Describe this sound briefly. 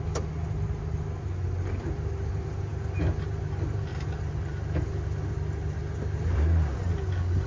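2002 Ford Ranger's engine idling steadily.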